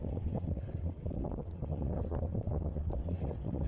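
Wind buffeting the microphone of a phone carried on a bicycle ridden fast, with the tyres rolling on asphalt: a gusty, steady rumble.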